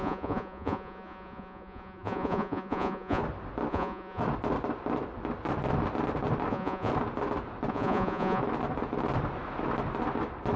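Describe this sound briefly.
Fireworks display.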